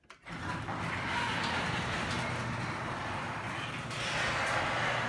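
Craftsman 1/2 horsepower chain-drive garage door opener, model 139.53985DM, starting about half a second in and running steadily as it lowers the garage door: a steady mechanical noise over a low hum.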